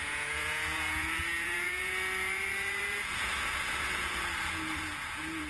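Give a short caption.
Honda CR80 two-stroke single-cylinder engine in a YSR50 minibike, heard onboard at race pace: it revs up and falls off again and again as the bike accelerates and slows for corners, with a few sudden steps in pitch. Wind buffets the microphone underneath.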